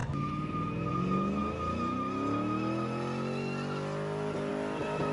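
A Pontiac Firebird doing a burnout: the engine revs up and down over and over while the spinning rear tyres squeal with a steady high tone.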